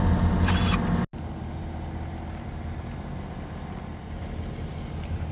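A boat engine running steadily with wind and water noise. The sound breaks off for an instant about a second in and then carries on quieter.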